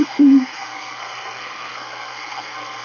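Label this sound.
humming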